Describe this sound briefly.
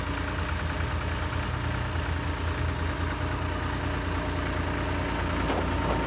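Tractor engine running steadily, turning the backhoe's PTO-driven hydraulic pump.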